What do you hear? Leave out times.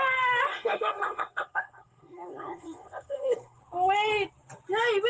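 Excited, high-pitched wordless vocal squeals and exclamations, with long swooping rises and falls in pitch.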